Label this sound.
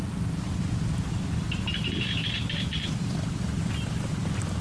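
bird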